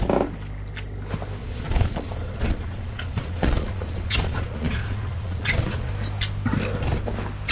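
A parrotlet hopping about on carpeted stairs: irregular small taps and sharp clicks, a few each second, over a steady low hum.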